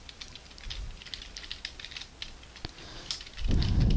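Computer keyboard typing: a quick run of light keystrokes as a short word is entered, with a brief low rumble near the end.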